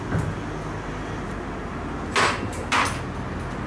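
Saw chain clicking against a chainsaw guide bar as it is worked by hand into the bar's groove: a faint tap near the start, then two sharp clicks about half a second apart a little past halfway.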